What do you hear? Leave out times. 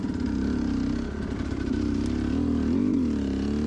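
Two-stroke dirt bike engine being ridden under constantly changing throttle, revving up and easing off again and again, with a few short drops in revs.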